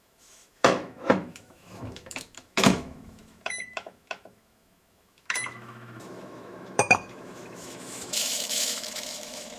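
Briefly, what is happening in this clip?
Clicks and knocks of things handled at a kitchen counter.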